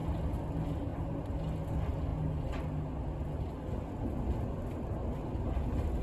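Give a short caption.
City bus engine and road noise heard from inside the cabin, a steady low rumble.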